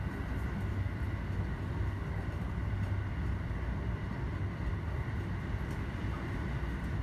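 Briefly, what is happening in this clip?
Steady running noise of a JR Kobe Line commuter train at speed, heard inside the passenger car.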